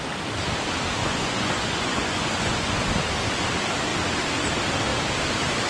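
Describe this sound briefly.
Waterfall on Walden Beck giving a steady rush of falling water that grows slowly a little louder.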